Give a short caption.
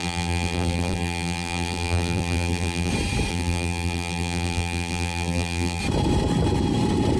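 Power drill with a twist bit boring holes in a narrowboat's steel roof.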